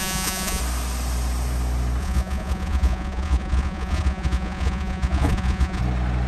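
Scania truck's diesel engine idling steadily, a loud, even low hum, with a single faint click about five and a half seconds in.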